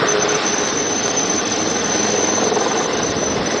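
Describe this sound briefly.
HAL Prachand light combat helicopter hovering low: steady rotor chop with a constant high turbine whine.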